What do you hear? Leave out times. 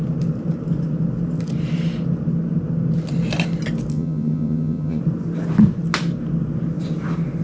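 Scattered small clicks and taps of plastic and metal parts being handled while working on an FPV drone's frame, over a steady low hum.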